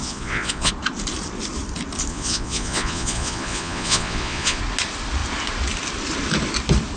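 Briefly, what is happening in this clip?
Tip of a small screwdriver scraping and picking crusty rust and grime out of the threads of a brake caliper bolt: faint, irregular metal scratches and clicks.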